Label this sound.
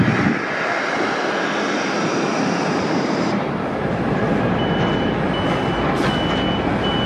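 reversing beeper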